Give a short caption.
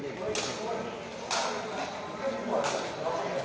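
Background chatter of spectators in a large covered hall, with four sharp knocks spread through it, the sepak takraw ball being struck or bounced between rallies.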